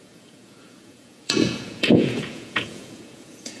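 Snooker shot: the cue tip clicks sharply against the cue ball, and about half a second later the cue ball clicks into a red, which goes on to be potted.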